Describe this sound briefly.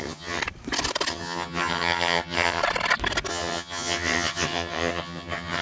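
Gasket scraper scraping an old cork gasket off the flange of a steel oil pan, in quick, irregular scratchy strokes with clicks and knocks of metal on metal.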